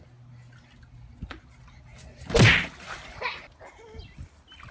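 A child landing in a water-filled inflatable paddling pool: one loud splash and slap about two and a half seconds in, followed by brief children's voices.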